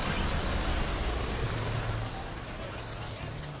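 Low machine rumble with a steady low hum, easing off somewhat after about two seconds: machinery running down as the power fails.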